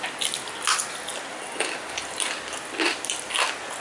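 A person chewing a mouthful of chicken biryani eaten by hand: irregular sharp mouth smacks and clicks, the loudest about a second in.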